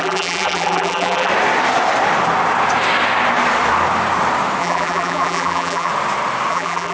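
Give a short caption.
A road vehicle going by.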